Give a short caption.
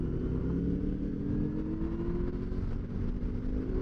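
Motorcycle engine heard from on board while riding, its pitch rising several times as it revs up through the gears.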